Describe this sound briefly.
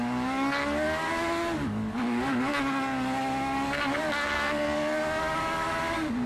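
Hayabusa-engined Sierra Cars off-road buggy accelerating flat out through the gears, on a run that reaches about 80 mph. The engine note climbs steadily and drops sharply at each upshift.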